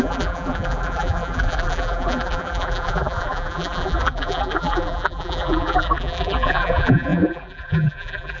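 Underwater sound picked up by a snorkeler's submerged camera: a steady churn of water and bubbling with many small crackling clicks. It dips briefly about three-quarters of the way through.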